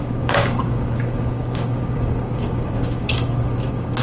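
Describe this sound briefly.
Cooked snow crab leg shells being cracked and snapped apart by hand: a scattered run of sharp cracks and clicks.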